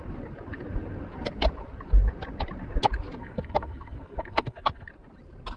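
Land Rover Defender driving slowly over a rough, stony dirt track: a low rumble broken by many sharp knocks and clicks from stones and rattling parts.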